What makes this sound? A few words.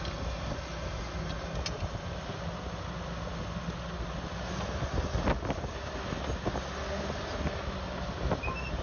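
bulldozer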